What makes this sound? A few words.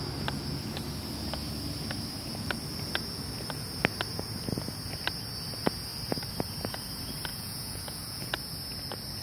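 footsteps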